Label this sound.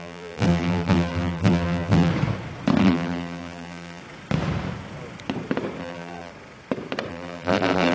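fireworks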